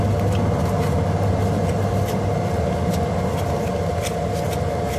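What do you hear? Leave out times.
Light metal clicks now and then from a 4 mm Allen wrench and screws as the screws of a 160 mm brake rotor are threaded into an electric scooter's front hub.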